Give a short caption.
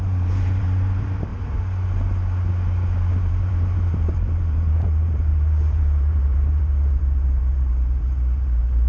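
Volkswagen Golf 7 GTI Clubsport's turbocharged 2.0-litre four-cylinder through a Friedrich Motorsport 76 mm cat-back exhaust while driving.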